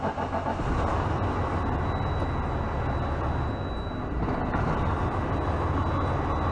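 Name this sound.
truck engine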